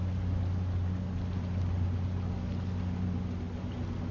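A boat engine drones steadily at one unchanging pitch, under a hiss of water and wind.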